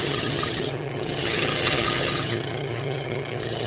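Industrial sewing machine running: a steady motor hum under a rapid stitching clatter. The clatter eases off twice, briefly about a second in and again for about a second near the end, while the hum carries on.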